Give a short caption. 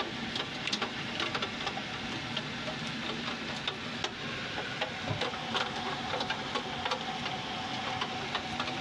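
Steady rain falling, with many close drops pattering and ticking at irregular intervals.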